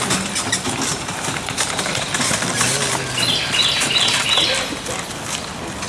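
A carriage horse walking on grass while pulling a carriage: soft, irregular hoof steps and clicks from the harness and carriage, fading toward the end.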